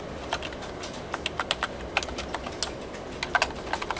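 Typing on a computer keyboard: a run of irregular keystroke clicks.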